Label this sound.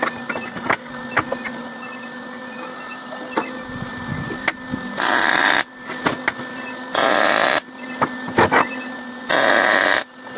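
welder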